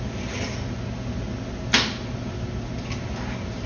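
A single sharp knock about two seconds in, followed by a few faint ticks near the end.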